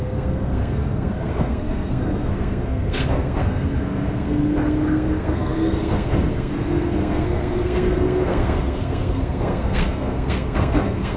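Keihan 8000 series electric train running, with a steady low rumble and a motor and gear whine that slowly rises in pitch as the train picks up speed. Sharp clicks of the wheels over rail joints come about two and a half seconds in and again in a quick cluster near the end.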